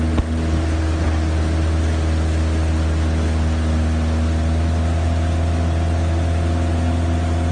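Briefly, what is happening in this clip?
Tow boat's engine running steadily under way, with wind and rushing water over it.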